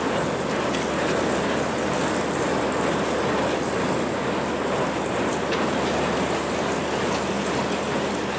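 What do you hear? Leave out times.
SM-2 rail snow-removal train running steadily: a constant loud mechanical din.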